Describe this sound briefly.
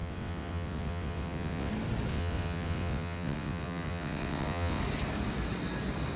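Alstom Citadis electric tram running along its tracks. A low rumble of the wheels and a high whine from the electric drive grow louder as it comes close and passes.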